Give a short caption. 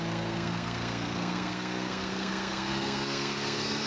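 Turbocharged diesel engine of a Limited Pro Stock pulling tractor revving up and running flat out under the load of the sled, its engine speed wavering up and down.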